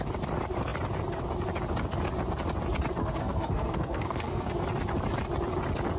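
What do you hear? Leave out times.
Wind buffeting the microphone of a vehicle moving at road speed, over a steady engine and tyre drone.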